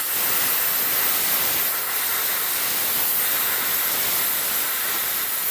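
Plasma cutter's arc hissing loudly and steadily as it cuts through thick steel plate covered in weld beads.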